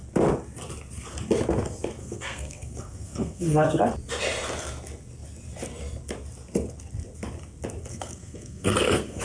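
Small cardboard phone boxes being handled: slid out of a corrugated shipping carton and set down on a glass counter, with light scraping and rustling of cardboard and scattered knocks, the sharpest a little before the end.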